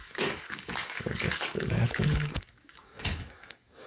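Rustling, crinkling handling noise on a handheld phone's microphone, a run of small clicks and scrapes that drops away about two and a half seconds in, leaving a few faint clicks.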